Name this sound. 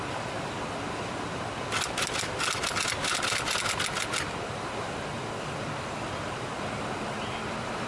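thunderstorm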